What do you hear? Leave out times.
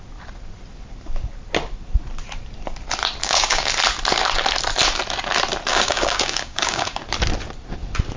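Foil wrapper of an O-Pee-Chee Platinum hockey card pack being torn open and crinkled by hand: a few light taps first.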